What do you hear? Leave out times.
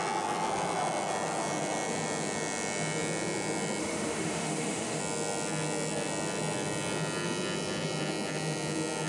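Handheld mains-powered vibrating engraver buzzing steadily as its tip etches into an acrylic sheet; the tip is driven straight from the 50 Hz mains, so moving it too fast makes the line skip.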